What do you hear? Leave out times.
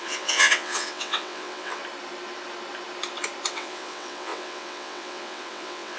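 Keys of an IBM Model M buckling-spring keyboard pressed.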